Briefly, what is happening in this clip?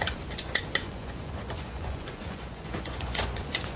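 Irregular small clicks, taps and scrapes of a small hand tool picking at a chainsaw's oiler slots and oil ports, clearing out packed dirt.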